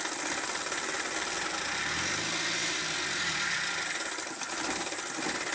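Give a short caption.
Off-road 4x4 engines heard across a few short cuts: an engine running.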